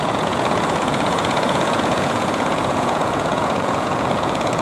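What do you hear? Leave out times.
Engines of several fishing boats running steadily as outrigger boats and larger fishing vessels motor past, blended with the wash of the sea.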